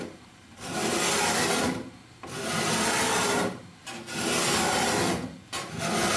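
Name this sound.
card scraper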